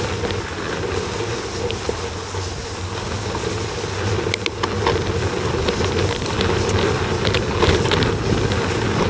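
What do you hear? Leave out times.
Wind rushing over the microphone of a camera moving fast along a snowy woodland trail, with a steady low rumble from riding over the ground and a few sharp clicks and knocks.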